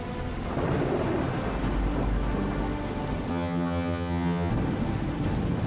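Thunderstorm: steady heavy rain with thunder rumbling, the rumble swelling about a second in.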